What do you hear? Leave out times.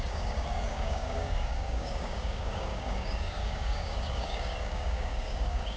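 Steady outdoor ambience by a river: a low rumble with an even haze of running water, and faint short high chirps scattered through.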